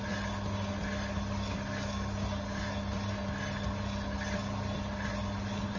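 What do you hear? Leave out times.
Electric drum coffee sample roaster running steadily with a low motor and fan hum and a faint regular pulse, as the beans tumble through the late stage of the roast just before first crack.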